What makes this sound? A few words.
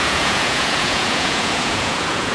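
waterfall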